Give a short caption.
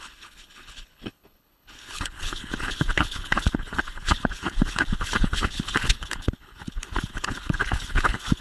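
Collar-mounted GoPro on a German Shepherd running through snow: the camera housing and collar rubbing and scraping against fur with frequent clicks and knocks, and paws in snow.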